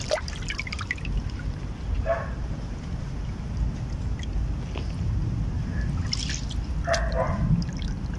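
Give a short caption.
Shallow water trickling and dripping over stones.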